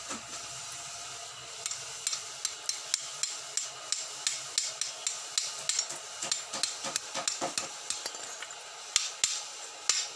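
Quick, irregular metal taps and knocks on a freshly welded steel pipe, several a second, coming faster past the middle, over a steady hum.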